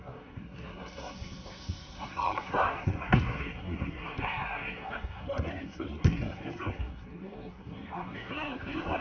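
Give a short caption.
Five-a-side football on artificial turf.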